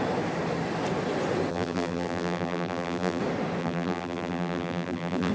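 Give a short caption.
Toronto subway train running between stations, heard from inside the passenger car: the loud, steady running noise of the car's wheels on the rails.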